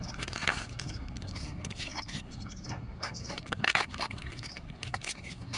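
Plastic toy excavator and toy loader being pushed and scraped through dirt by hand: irregular small clicks and scratches.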